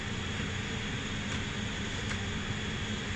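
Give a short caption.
Steady hum of kitchen ventilation with a thin high whine, opened by a sharp knock as the wooden pizza peel is set down on the steel counter.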